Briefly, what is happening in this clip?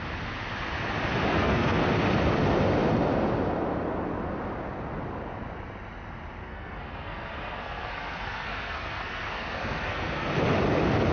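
Sea waves washing onto the shore.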